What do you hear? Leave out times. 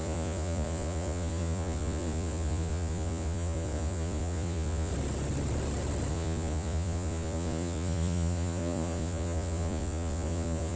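Jabiru LSA-55 light aircraft's engine and propeller droning steadily, heard from inside the cockpit.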